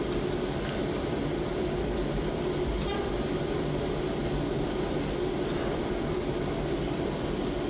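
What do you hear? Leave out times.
Steady low rumbling noise with a faint constant high-pitched whine, and a few faint short sounds over it.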